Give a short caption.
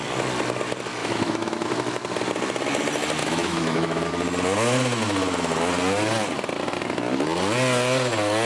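ATV (four-wheeler) engine running while being ridden, its pitch rising and falling again and again with the throttle.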